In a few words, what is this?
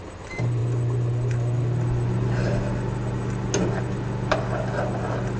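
microwave oven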